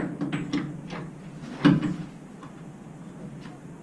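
Scattered light clicks and taps of hand tools and metal hardware being handled, about six in quick succession in the first two seconds, then a few fainter ones further apart.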